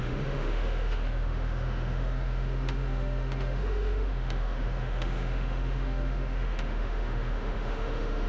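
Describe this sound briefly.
Diesel engine of a front-end loader tractor running hard while it scoops and lifts a bucket of compost, heard from inside its cab.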